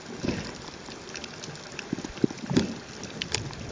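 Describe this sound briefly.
Muffled water noise picked up by a camera underwater.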